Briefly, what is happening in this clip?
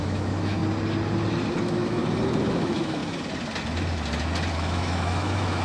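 Diesel engine of a Peterbilt 367 vacuum truck pulling away under power.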